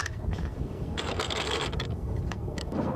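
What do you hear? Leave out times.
.223 cartridges being pressed one by one into a rifle magazine: a quick run of small clicks.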